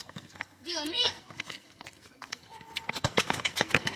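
Quick scuffing footsteps of young football players running as play gets under way, with a brief distant shout about a second in.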